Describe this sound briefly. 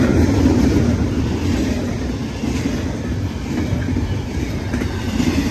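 Grade-crossing bell ringing as a BNSF double-stack intermodal freight train approaches.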